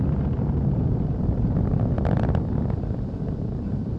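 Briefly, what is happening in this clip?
Falcon 9 rocket's nine Merlin 1D first-stage engines heard from the ground during ascent as a loud, steady, low rumble.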